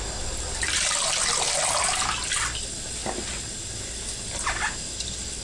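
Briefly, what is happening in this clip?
Water splashing and dripping as handfuls of blanched black cabbage leaves are lifted out of a bowl of cold water and squeezed out.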